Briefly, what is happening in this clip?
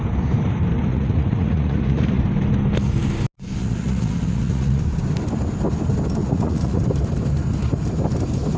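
Steady low road and engine rumble heard inside a moving car's cabin.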